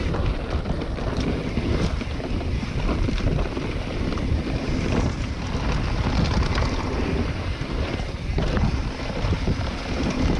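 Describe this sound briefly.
Wind buffeting the microphone of a mountain biker's action camera during a fast downhill run, over the steady rumble of knobbly tyres on dirt and rock, with frequent rattles and knocks as the bike clatters over stones and roots.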